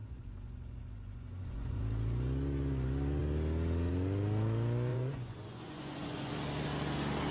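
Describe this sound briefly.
Motorcycle engine idling.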